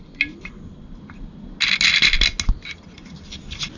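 Small metal parts clinking: a cable lug and nut being fitted onto the threaded terminal stud of a Blue Sea battery main switch. A couple of faint clicks come first, then a quick cluster of clinks and rattles near the middle.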